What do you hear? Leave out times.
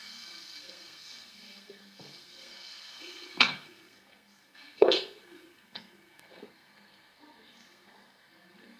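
Baghrir batter poured into a hot nonstick frying pan.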